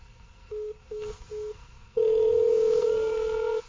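Telephone signal tones over a phone line: three short beeps in quick succession, then one longer, louder tone lasting about a second and a half.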